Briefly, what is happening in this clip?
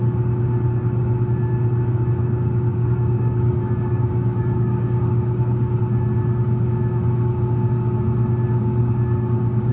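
Rooftop HVAC unit with its fans running: a steady, unchanging hum with a strong low drone and a few fixed tones above it.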